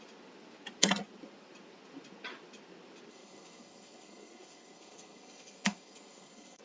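A few light clicks and taps of small thin wooden craft pieces being handled and pressed together on a tabletop: a sharp click about a second in, a fainter tap a little later, and another sharp click near the end, over a faint steady hiss.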